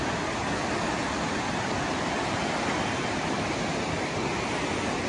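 The Ganges, a fast Himalayan mountain river, rushing steadily over its rocky bed: an even, unbroken wash of flowing water.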